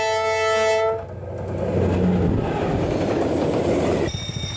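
Diesel locomotive's two-note horn sounding a held blast that ends about a second in, then the rumble and rapid clatter of passenger coach wheels passing close by on the rails. The sound cuts off abruptly near the end.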